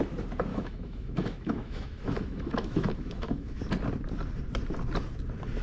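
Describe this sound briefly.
Hands pressing a rubber seal onto the plastic edge of a jet ski's engine-bay opening: irregular soft taps, clicks and rubs of rubber and plastic.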